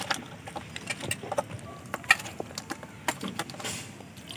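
Wet hands rubbing and rinsing small bata fish in a woven bamboo basket: soft, irregular wet clicks and squelches as the fish slide against each other and the cane.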